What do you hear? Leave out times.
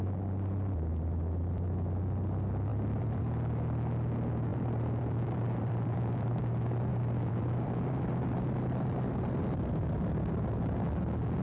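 Cessna L-19 Bird Dog's six-cylinder piston engine and propeller droning steadily in cruise, heard loud from inside the cabin with rushing air.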